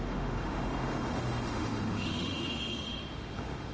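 Street traffic: a motor vehicle's engine running close by and swelling as it passes, with a brief high-pitched squeal a little over two seconds in.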